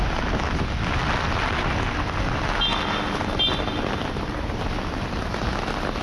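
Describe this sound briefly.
Heavy rain pouring down steadily, with wind rumbling on the microphone underneath.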